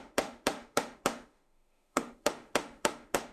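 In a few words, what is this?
hammer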